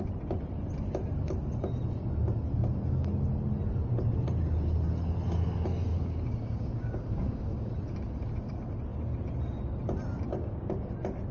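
Pileated woodpecker knocking on a tree: single hard knocks at irregular intervals, bunching into a quicker cluster near the end. Under them runs a steady low rumble that swells in the middle and is the loudest sound.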